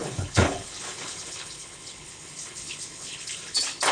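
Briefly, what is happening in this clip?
Saucepans of water simmering on a gas stove, a steady bubbling hiss, with a few sharp clinks of kitchenware.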